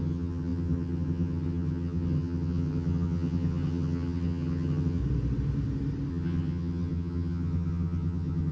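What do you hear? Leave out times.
Cummins ISX 525 hp diesel engine of an International ProStar dump truck running steadily under a full load of about 32 tons of gravel, heard from inside the cab.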